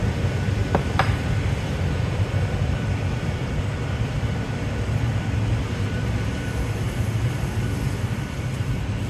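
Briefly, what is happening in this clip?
Steady low roar of a glassblowing studio's glowing furnaces and big overhead exhaust hood.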